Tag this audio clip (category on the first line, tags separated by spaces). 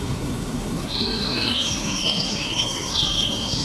Soundscapes > Nature
alice-holt-forest phenological-recording